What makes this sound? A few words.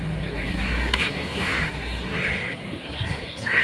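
crow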